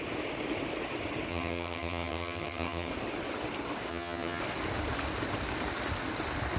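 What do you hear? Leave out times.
Steady rush of a small stream of water running over stones.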